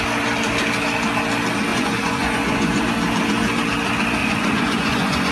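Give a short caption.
Brass HO-scale 0-4-0 model steam locomotive, freshly cleaned and lubricated, running on the track: a steady whir of its small motor and gears with fine, rapid clicking of wheels on rail.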